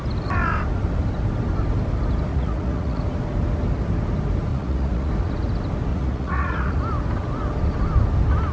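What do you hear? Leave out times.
Oriental greenfinch calling.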